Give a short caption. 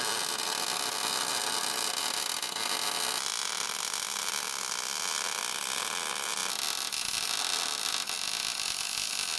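Electric arc welding on a steel truck frame, joining the cut frame back together.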